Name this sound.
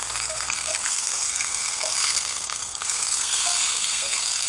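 frying meat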